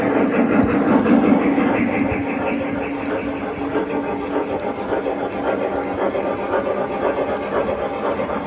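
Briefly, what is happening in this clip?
Sound-equipped O-gauge model steam locomotives running.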